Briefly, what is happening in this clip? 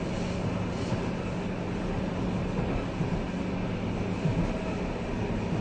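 AnsaldoBreda tram running at speed, heard from inside the passenger car: a steady rumble of wheels on rail, with a steady hum from its variable-frequency traction drive and a few light knocks from the track.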